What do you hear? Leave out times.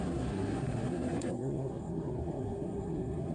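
ED75 electric locomotive standing with its cooling blowers running, a steady drone.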